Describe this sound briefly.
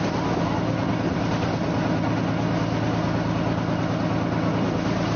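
Small tour boat's engine running steadily under way, a constant low drone, over the rush of water along the hull.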